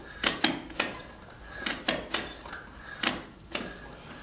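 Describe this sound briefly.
Irregular clicks and creaks from a plastic garden sprinkler pipe being pressurised by an air pump until it buckles, over a faint steady whine.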